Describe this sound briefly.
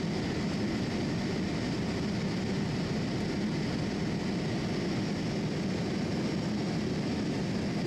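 In-flight cabin noise of a Boeing 787-8 heard beside the wing, from its Rolls-Royce Trent 1000 engines and the airflow over the fuselage. It is a steady low noise with a fainter even hiss above it, unchanging in level.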